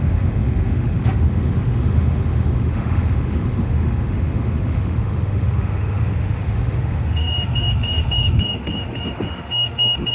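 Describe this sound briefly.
City street traffic: a steady low rumble of running vehicles.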